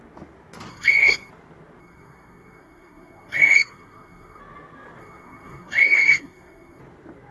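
Canaries giving a whistled call three times, each a short note that sweeps up quickly and then holds briefly, about two and a half seconds apart.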